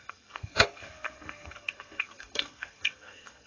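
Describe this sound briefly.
Close-up eating sounds: chewing and mouth clicks, and fingers working rice and curry on stainless-steel plates.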